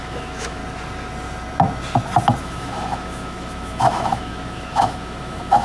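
Light knocks and taps from eggs being handled at a plastic incubator: the sharpest comes just before two seconds in, then a quick pair, then softer taps. Under them runs a steady hum.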